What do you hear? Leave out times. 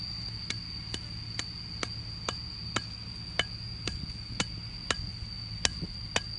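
Small metal hoe chopping at a bamboo cane.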